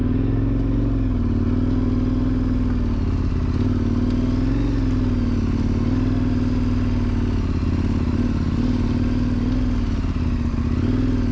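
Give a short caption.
KTM 1090 Adventure's V-twin engine running as the motorcycle is ridden, its pitch wavering up and down with the throttle.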